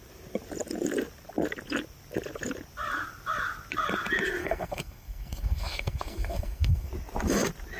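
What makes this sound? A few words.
crow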